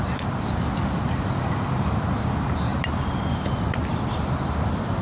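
Three sharp, single cracks of baseballs in a fielding drill, from balls hit off a bat and caught in leather gloves. One comes about half a second in, and two come close together around three and four seconds.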